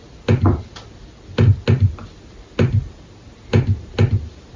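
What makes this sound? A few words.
computer mouse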